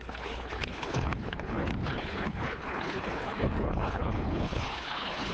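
Ice-skate blades scraping and gliding on rink ice, with wind rushing over the microphone as the player skates. A few sharp clicks of stick or puck on the ice, one near the end.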